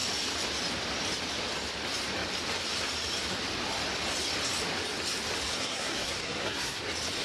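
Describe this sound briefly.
Tank wagons of a freight train rolling past at steady speed, their wheels running on the rails with a continuous rumble and clatter.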